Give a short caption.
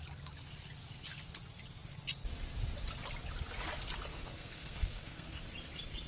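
Outdoor ambience.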